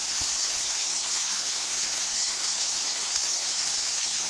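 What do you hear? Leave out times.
Heavy tropical rain falling on rainforest foliage.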